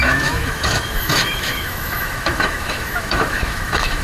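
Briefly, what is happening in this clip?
Busy street-market ambience: background voices, scattered sharp clicks and clinks, and a low rumble underneath.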